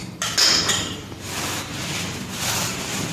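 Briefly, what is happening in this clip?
Metal scraper scratching and tapping on ceramic floor tiles along the joints.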